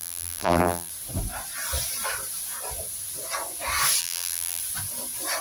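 Water poured into a wok of spice masala frying in hot oil on a high gas flame, hissing and sizzling as it hits the oil, with a sharp burst of noise about half a second in. A wooden spoon scrapes and stirs around the pan, and the hiss swells again near the end.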